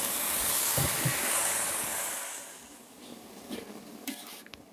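Genjer-flower stir-fry sizzling in a hot pan as it is stirred, with two low knocks of the utensil about a second in. The sizzle dies away about two and a half seconds in, leaving a few light clicks of the utensils.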